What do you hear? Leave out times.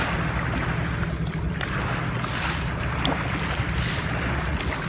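Waves washing on a pebble shore, with wind gusting on the microphone.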